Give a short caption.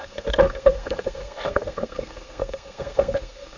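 Underwater sound through a camera.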